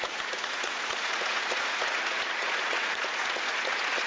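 Congregation applauding, many hands clapping in a dense, steady patter.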